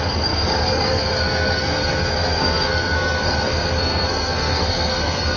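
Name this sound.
freight train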